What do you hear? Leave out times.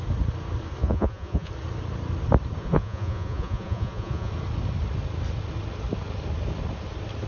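Wind buffeting the microphone on a moving motorbike, over the bike's steady low engine hum.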